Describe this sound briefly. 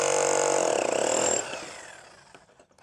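Bosch GSH 500 electric demolition hammer running and hammering into a concrete joist, a loud steady motor and hammer din.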